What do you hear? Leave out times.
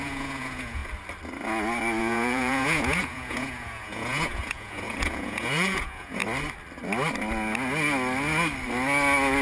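Suzuki RM125 two-stroke motocross bike ridden on a dirt track, its engine revving up and dropping back again and again, with wind rumbling on the helmet-mounted microphone.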